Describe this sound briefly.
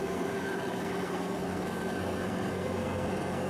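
Rice combine harvester running steadily close by: a continuous mechanical drone with a steady high whine over it.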